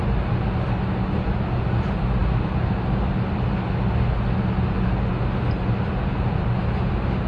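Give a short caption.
Steady low machine hum that does not change, with a few very faint ticks.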